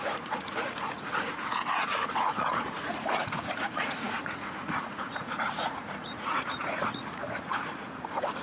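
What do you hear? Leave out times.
A boxer and a ginger dog panting during rough play, with short louder bursts of noise now and then.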